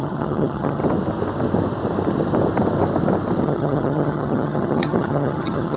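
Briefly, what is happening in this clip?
Hydraulic excavator's diesel engine running steadily as the boom and arm move, with a few sharp knocks.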